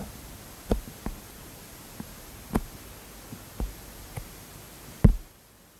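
Scattered soft thumps and clicks, about six at irregular spacing, over a faint steady hiss: the phone being handled and its touchscreen tapped as a sticker is dragged, picked up by the phone's own microphone. The loudest thump comes a little over four and a half seconds in.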